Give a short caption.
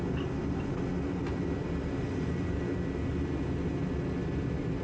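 Scattered metallic clicks and knocks of hand tools working on a Dana 30 differential, while the pinion is being backed off a touch to ease its preload. A steady low rumble runs underneath.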